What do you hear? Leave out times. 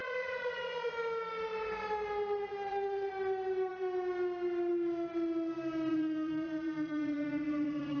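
Electromechanical tornado siren sounding a fire department call-out.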